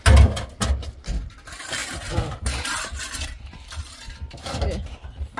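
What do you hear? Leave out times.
A run of knocks and clatter from objects being handled.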